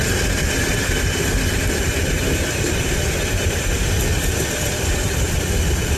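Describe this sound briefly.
ICE-TD class 605 diesel multiple unit rolling past.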